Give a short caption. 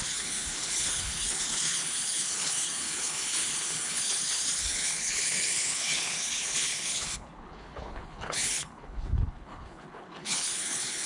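Aerosol spray can of chrome paint hissing as it fills in the letters of a graffiti piece.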